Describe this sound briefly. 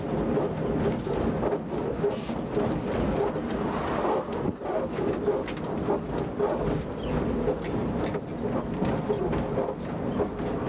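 Old wooden electric tram running along its rails, heard from on board: a steady rumble and rattle of wheels, running gear and car body.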